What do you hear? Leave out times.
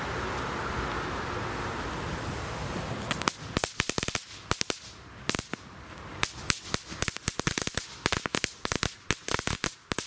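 Knatterpeitsche (crackling whip firework) going off on asphalt.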